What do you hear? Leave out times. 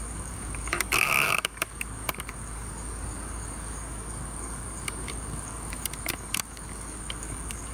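Insects chirring in one steady high pitch.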